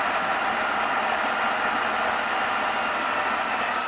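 Tatra eight-wheel-drive trial truck's engine running steadily at low revs while the truck crawls over rocks, easing off a little near the end.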